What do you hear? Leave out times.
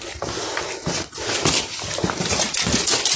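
Footsteps of several people walking on a gravelly, rocky dirt path, an irregular run of crunching steps.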